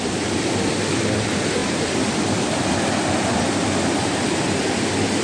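Mountain stream water rushing over rock slabs in a small cascade: a steady, unbroken rushing.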